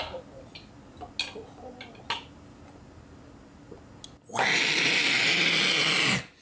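A few soft clicks while beer is drunk from a can, then a loud, raspy, breathy exclamation of satisfaction after the gulp, the caption's '와핡카카카', held for about two seconds and cut off abruptly.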